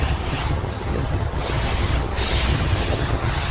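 A large cardboard box being handled and turned on a table, with low rumbling handling noise and a brief rustle about two and a half seconds in.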